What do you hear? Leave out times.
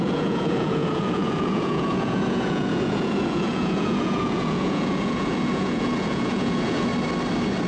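Madrid Metro Line 3 train braking to a stop at the platform.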